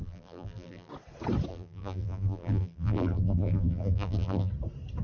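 Wind buffeting the microphone and water lapping at a small open boat at sea, a low rumble that grows louder about halfway through, with scattered light knocks and clicks.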